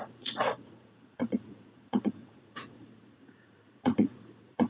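Computer mouse button clicking, mostly in quick pairs about four times, with a louder, longer clatter about half a second in. A faint steady low hum runs underneath.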